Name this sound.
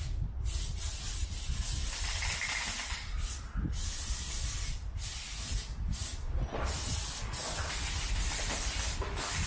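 spray can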